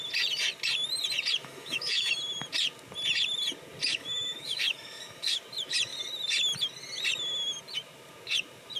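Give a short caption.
Kestrels calling in the nest.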